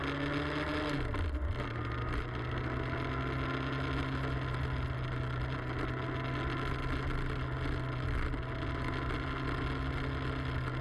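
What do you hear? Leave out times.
Motorcycle engine idling steadily.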